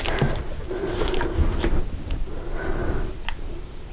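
Small cardstock pieces being handled: paper rustling with a few sharp, separate clicks and taps.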